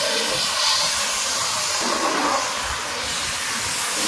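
High-pressure car-wash spray gun jetting water onto a car's roof and windows: a steady hiss of spray.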